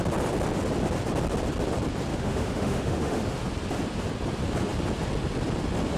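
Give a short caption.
Heavy wind noise from a microphone held out of the window of a moving passenger train, mixed with the train's running noise.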